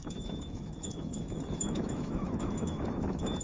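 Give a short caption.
A yoked pair of bullocks walking while pulling a wooden-poled farm implement. Their hooves fall in an irregular run of soft clip-clop steps, with clicks and knocks from the yoke and harness, over a steady low rumble.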